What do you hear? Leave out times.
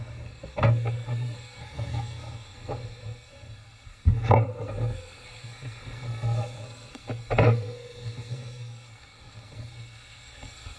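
Road traffic on a wet road: a steady low hum that swells and fades, with several sharp knocks at irregular intervals.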